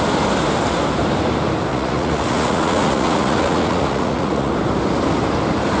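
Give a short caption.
Wind rushing over the microphone and the wash of waves, with a faint steady low hum from the passing pusher tug and barge's engine that fades in and out.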